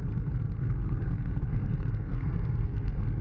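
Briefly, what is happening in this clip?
Steady wind rush and rumble on a handlebar-mounted GoPro's microphone while a road bicycle rolls along asphalt, with tyre noise underneath.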